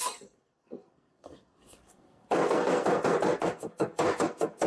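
Chinese cleaver chopping an onion on a cutting board: a few single cuts, then from about two and a half seconds in a fast run of chops, about six a second.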